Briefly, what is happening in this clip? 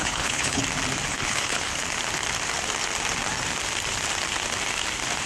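Heavy rain falling steadily: a dense, even hiss made of many small drop impacts.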